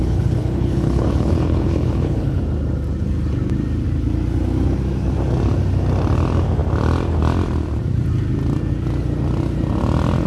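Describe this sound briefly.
Quad bike (ATV) engines running and revving up and down on a snowy trail.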